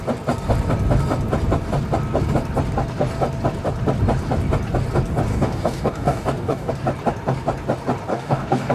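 Steam cable ploughing at work: a balance plough drawn across the field on a steam ploughing engine's wire rope. A steady, even clicking of about four or five a second runs over a low rumble.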